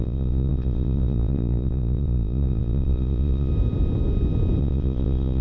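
Airflow buffeting the microphone of a camera mounted on an ultralight's wing in cruising flight, a loud, steady low rumble. Under it runs a faint, steady high whine from the plane's electric motor and propeller.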